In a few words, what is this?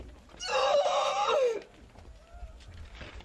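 woman crying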